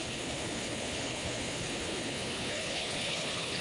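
Steady rushing hiss of a CNC router's dust-extraction vacuum running, growing a little louder about two and a half seconds in, with a faint steady tone joining near the end.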